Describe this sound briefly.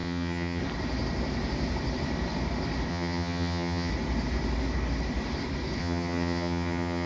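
Vande Bharat Express electric multiple unit running at speed, accelerating past 120 km/h, heard from inside the coach: a steady rumble of wheels on rail, with a faint steady high tone over it.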